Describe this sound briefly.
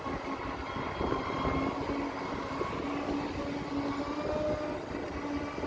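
Segway personal transporter running along a concrete path, its drive motors and gearbox giving a steady whine over a low rolling rumble.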